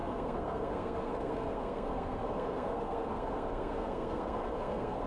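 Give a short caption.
Steady road and engine noise of a moving car, heard from inside the cabin: a constant rumble with a faint hum.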